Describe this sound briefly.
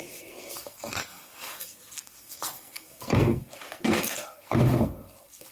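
The thick cardboard pages and flaps of a handmade scrapbook are being folded shut against a wooden table: paper rustles and shuffles.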